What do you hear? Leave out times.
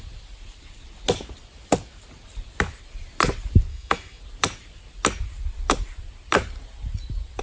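An axe chopping and hewing wood.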